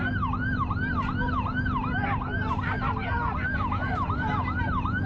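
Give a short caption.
Ambulance siren sounding a fast yelp.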